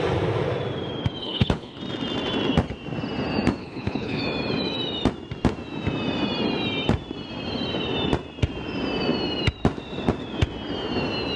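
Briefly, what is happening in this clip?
Aerial fireworks display: a rapid string of shell bursts over continuous crackling.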